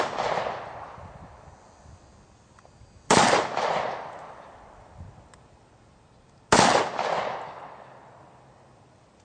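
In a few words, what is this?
pistol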